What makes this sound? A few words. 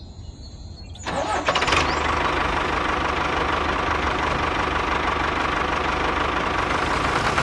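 model engine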